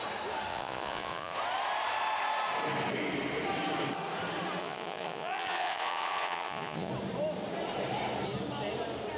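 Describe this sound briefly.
Basketball game on a hardwood court, heard amid the chatter and shouts of a packed gym crowd. A ball bounces, and shoes give short gliding squeaks.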